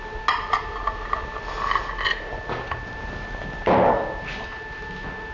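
A plate and utensils clinking and knocking lightly several times, then one loud knock about four seconds in, like a plate set down on a table. A faint steady high tone runs underneath.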